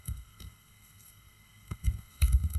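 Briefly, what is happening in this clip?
Computer keyboard being typed on: a few scattered taps.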